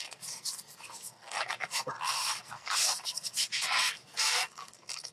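Styrofoam packing block rubbing and scraping in the hands, a run of short, irregular scratchy strokes as the foam around the microphone is handled.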